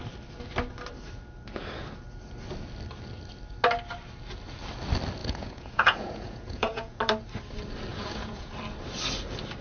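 PVC pipe, elbows and short nipples handled and pushed together in a dry fit: a few light plastic clicks and knocks, the sharpest about four and six seconds in, over soft rubbing.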